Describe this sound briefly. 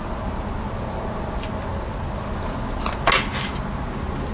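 A steady high-pitched tone runs in the background throughout.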